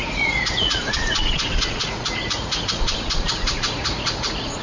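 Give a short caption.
Wild birds chirping and calling with many quick sweeping notes over a steady high insect trill.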